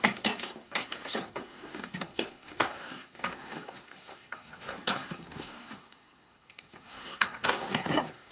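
Corrugated plastic vacuum hose being handled and stretched straight, giving irregular clicks and rattles with a short lull about two-thirds of the way through.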